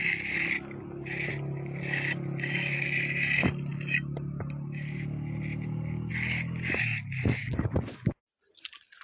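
A metal spade blade scraping across a soft rock face in a series of short strokes, about seven of them, over a steady low hum. There is a sharp click about three and a half seconds in, and another click near the end before the sound cuts out briefly.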